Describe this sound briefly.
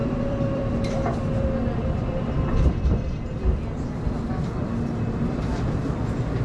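Subway train running, heard from inside the carriage: a steady low rumble with a faint steady whine and a few sharp clicks.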